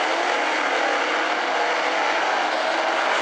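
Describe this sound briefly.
A pack of dirt-track modified race cars at speed, their V8 engines running hard together. The mixed engine pitches waver up and down as the drivers get on and off the throttle through the turns.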